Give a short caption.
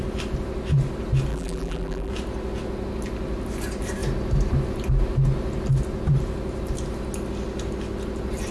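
Close-miked eating sounds of someone chewing rice and dal eaten by hand.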